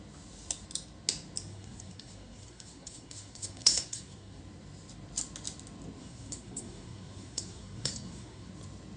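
Irregular sharp clicks and taps of a small screwdriver and screws against a laptop's metal chassis during disassembly, the loudest about four seconds in.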